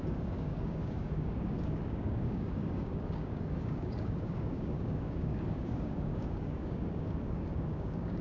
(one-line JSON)
{"title": "Lithuania, Utena, spring water drone", "date": "2011-04-01 14:50:00", "description": "waters, as living structures, are in constant change. this is monstrous drone of dam", "latitude": "55.52", "longitude": "25.63", "altitude": "116", "timezone": "Europe/Vilnius"}